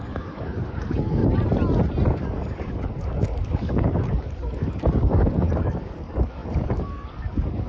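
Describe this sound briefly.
Sea water splashing and lapping right at the microphone, with wind buffeting it and sharper splashes now and then.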